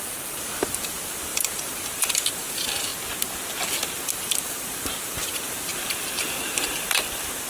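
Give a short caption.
Scattered small, sharp clicks and light scraping from hands working a yellow plastic plug onto an electrical cable, as the wire ends are trimmed and fitted into the plug housing.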